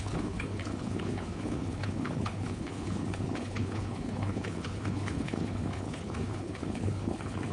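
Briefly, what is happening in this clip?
Young kitten purring steadily while suckling on a fluffy toy.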